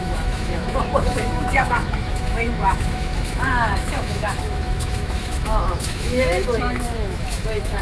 Sanxia, New Taipei City - Woman selling vegetables
New Taipei City, Taiwan